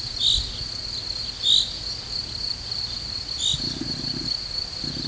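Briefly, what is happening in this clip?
Crickets trilling steadily.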